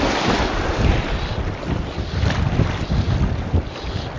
Soundscapes > Nature
Ocean Waves Crashing Again Rocks
This recording is waves crashing against rocks. There is a little wind noise but can be clipped to remove
coast, ocean, ocean-noise, seaside, surf, waves, waves-breaking, waves-crashing-against-rocks